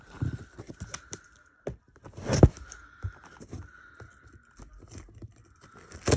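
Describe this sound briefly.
Nail clippers snipping and scraping at a cardboard box and its packaging.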